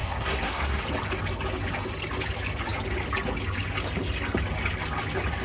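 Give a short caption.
Water pumped by a brushless DC centrifugal return pump pouring steadily from a 28 mm outlet pipe into a tank, with a low hum beneath and a few light knocks. The pump is at full 130 W power, working against about 5 to 6 m of head with its outlet valve partly closed.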